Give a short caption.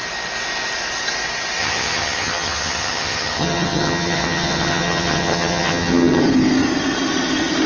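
Electric blower fan running steadily.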